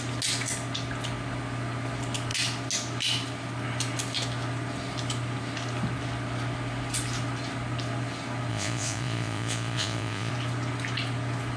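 Shrimp being peeled and eaten: scattered sharp clicks and wet squishes of shell and fingers, a few close together around two and a half seconds in and the loudest near the end, over a steady low hum.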